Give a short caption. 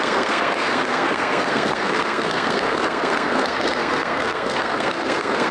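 Audience applauding.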